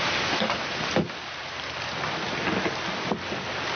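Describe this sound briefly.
A sudden rain shower pouring onto a wooden boat's deck and cabin, with a few sharp knocks as wooden cabin windows and a hatch are shut against it.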